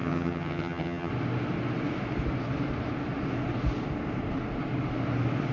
Former coal mine wind farms and hunting blind
former open-pit coal mine, wind farm, turbine, new fields, barley, hunting blind, Background Listening Post, landscaping
Germany